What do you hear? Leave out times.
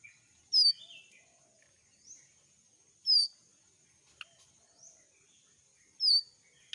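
A young wild-caught jongkangan in moult calling.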